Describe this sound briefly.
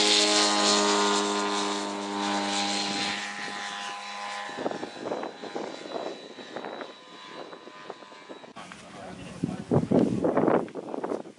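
Radio-controlled model tow plane's engine at full throttle, holding a steady pitch as the aero-tow climbs away.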